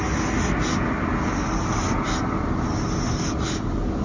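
Mechanical pencil scratching across paper as straight grid lines are ruled one after another, about one stroke a second.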